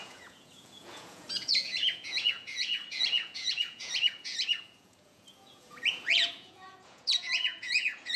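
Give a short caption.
Cockatiels calling in repeated bursts of rapid, high chirping notes.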